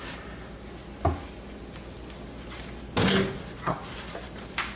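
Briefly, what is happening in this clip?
Scattered knocks and clicks of things being handled inside an open microwave oven.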